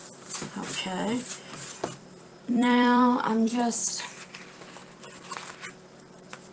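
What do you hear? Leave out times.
Hands rubbing and pressing a plastic window-cling decal flat onto a stretched canvas, a run of short brushing, scraping strokes as the bubbles and creases are pressed out.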